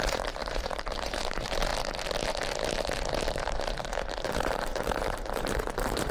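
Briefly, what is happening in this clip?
Fingertips rubbing and scratching directly on a microphone, a close, steady crackly rustling that swells and eases throughout.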